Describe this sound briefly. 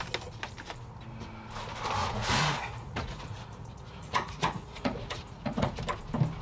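Scattered clicks, knocks and rustling from hands working loose wiring and plastic parts under a car's dashboard.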